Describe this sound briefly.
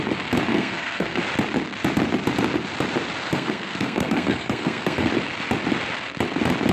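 Fireworks display: a dense, continuous barrage of bangs and crackling from aerial shells bursting.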